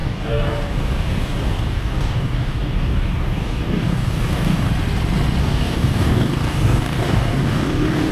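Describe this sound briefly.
Busy city street traffic.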